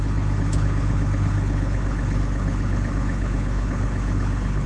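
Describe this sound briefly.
A 1986 Ford TW5 tractor's six-cylinder turbo diesel engine running steadily, heard from inside the cab. Its note rises a little early on.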